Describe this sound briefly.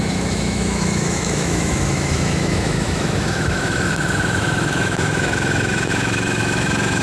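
Outdoor background noise: a steady low rumble like a running engine or wind on the microphone.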